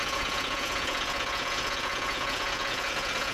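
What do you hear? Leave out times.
Tractor diesel engine running steadily while the tractor is driven slowly, heard from the driver's seat.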